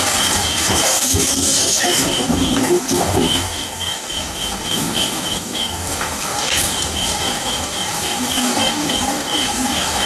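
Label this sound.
cricket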